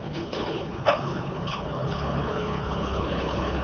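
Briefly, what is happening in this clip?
A motor vehicle passing by.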